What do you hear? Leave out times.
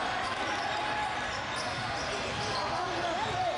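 Live basketball game in an echoing gym: the ball bouncing on the hardwood court, with indistinct voices of players and spectators and several brief high squeaks.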